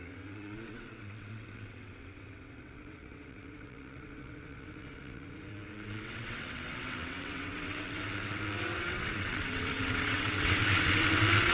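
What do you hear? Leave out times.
Sport motorcycle ridden at speed.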